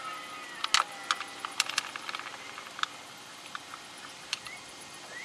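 Irregular light clicks and taps, a dozen or so, thickest in the first half, from a glued cedar box ring and small tools being handled on a workbench while glue is wiped off with a rag.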